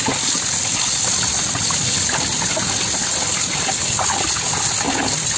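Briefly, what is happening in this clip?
Tap water running steadily into a water-filled steel basin, splashing as a whole raw chicken is rubbed and rinsed by hand under the stream.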